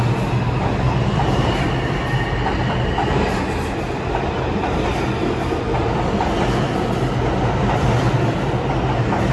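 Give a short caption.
New York City Subway train running on the rails, a steady low rumble with scattered wheel clicks and a faint high whine.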